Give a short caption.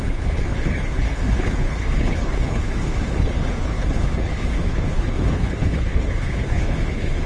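Motorcycle ride at steady speed.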